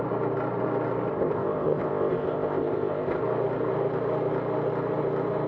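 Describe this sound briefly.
Drill press running, its bit boring a hole into a clamped piece of walnut.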